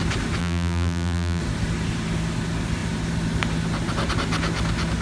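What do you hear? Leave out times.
A silver coin scraping the coating off a scratch-off lottery ticket.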